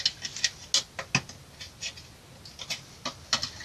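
Irregular small clicks and taps of hard plastic being handled: the plastic cab of a WPL B-24 GAZ-66 RC truck model turned and fitted in the hands, with the sharpest click about a second in.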